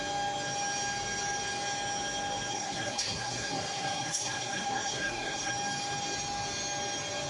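IMA Compact S-312 automatic edgebander running, its trimming-unit electric motors giving a steady whine at an unchanging pitch over a mechanical rumble. Two short clicks come about three and four seconds in.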